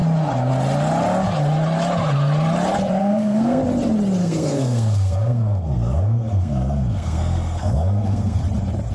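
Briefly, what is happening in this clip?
Dodge Viper's V10 engine revving up and down over and over as the car spins donuts, with tyres squealing and water spraying off the wheels.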